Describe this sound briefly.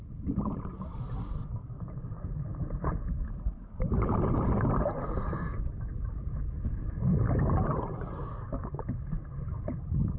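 Scuba diver breathing slowly and regularly through a regulator, heard underwater.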